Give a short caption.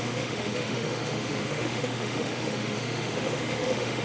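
Electric food processor motor running steadily, pureeing squash and other vegetables.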